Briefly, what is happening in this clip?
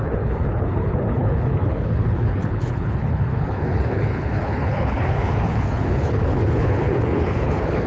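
Steady low rumble of road traffic and distant jet aircraft noise, swelling and easing slightly.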